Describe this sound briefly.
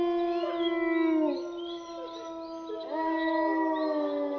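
Several wolves howling together in chorus: long held notes at different pitches overlap, some sliding down at their ends.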